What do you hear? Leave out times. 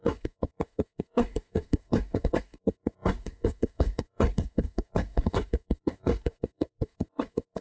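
Fingers drumming a rhythm on a desktop: two single taps.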